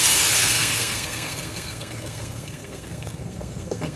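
Boiling water poured into a clay pot of fried tofu and cabbage, a splashing pour that tapers off over the first second or two and leaves a faint steady hiss.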